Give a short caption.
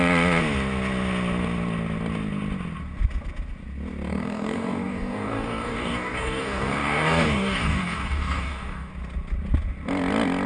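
Kawasaki KX250F single-cylinder four-stroke motocross engine being ridden hard, its pitch climbing and dropping over and over as the rider opens and closes the throttle through the gears.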